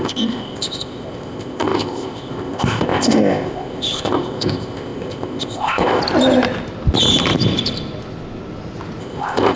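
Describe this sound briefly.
Tennis rally on a hard court.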